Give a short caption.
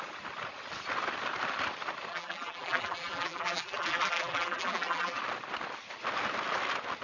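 Freight train wagons rolling past close by: a loud, steady clatter and rumble of steel wheels on the rails, with frequent short clanks.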